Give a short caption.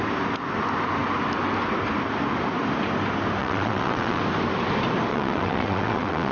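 Fire engine's diesel engine running steadily in the firehouse bay.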